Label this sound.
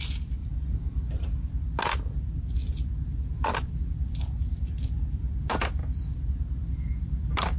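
tools handling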